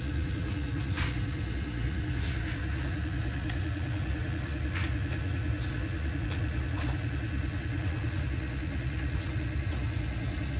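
Steady low drone of the KM Leuser passenger ship's engines and machinery, heard inside a passenger deck, with a few faint clicks.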